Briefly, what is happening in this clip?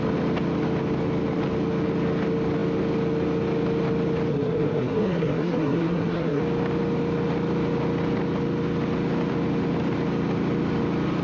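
Honda VT1100 Shadow Ace's V-twin engine running steadily at cruising speed under wind and road noise.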